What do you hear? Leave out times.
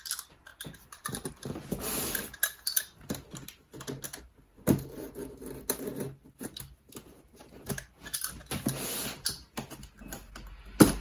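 Utility knife scraping and slicing through packing tape on a cardboard box, with irregular clicks, scratches and cardboard rustle as the box is handled.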